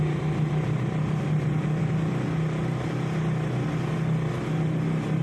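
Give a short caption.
A motor vehicle's engine and tyres drone steadily while driving through a road tunnel.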